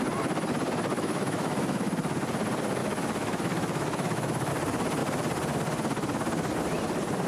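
Large passenger helicopter running close by: a steady engine and rotor noise with a fast, even beat of the rotor blades.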